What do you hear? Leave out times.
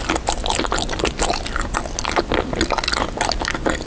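Close-miked eating of a watermelon-look dessert with a green-striped shell and a red centre: bites and chewing, full of quick irregular small cracks and clicks.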